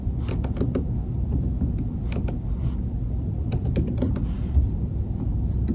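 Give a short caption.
Typing on a computer keyboard: irregular runs of key clicks over a steady low hum.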